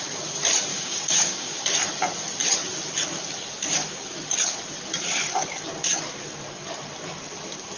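Metal spatula scraping and knocking against a kadhai while stirring a mustard-paste masala frying in oil, over a steady sizzle. The strokes come about twice a second and thin out after about six seconds.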